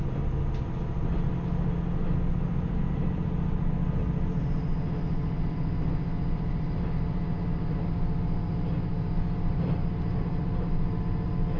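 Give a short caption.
Cabin sound of a KiHa 110 diesel railcar running at speed.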